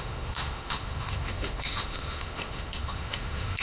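Close-up mukbang chewing of a mouthful of food eaten by hand: a run of small wet mouth clicks and smacks, three sharper ones about half a second in, near the middle and near the end.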